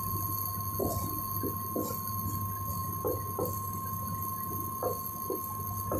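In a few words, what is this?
frying food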